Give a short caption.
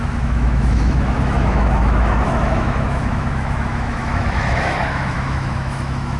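Vauxhall Meriva's engine idling steadily, run to clear its misted windows.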